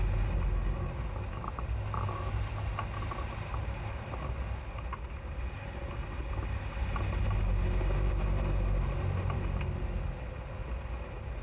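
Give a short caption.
Airflow buffeting the microphone of a camera mounted on a hang glider in flight.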